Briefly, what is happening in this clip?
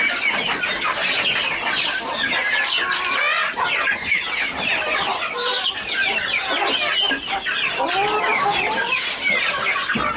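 A flock of chickens clucking and calling without pause, many birds overlapping, with scattered sharp clicks and knocks among them.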